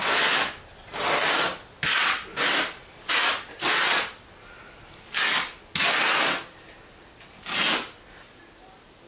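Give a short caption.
A hand tool scraping repeatedly over porcelain floor tile and tile mortar.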